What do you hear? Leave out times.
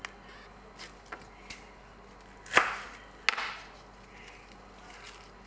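Hands sorting baby kai-lan (Chinese broccoli) on a countertop, breaking off leaves and stems: scattered light taps and handling noises.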